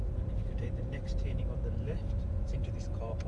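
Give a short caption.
Car engine and road noise heard from inside the cabin while driving: a steady low rumble.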